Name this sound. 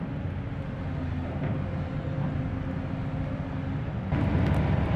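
construction machinery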